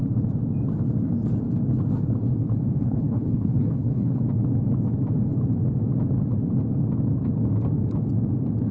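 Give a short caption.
Steady, loud cabin noise of an Airbus A330-300 in flight, heard inside the cabin at a window seat: engine and airflow noise, recorded distorted.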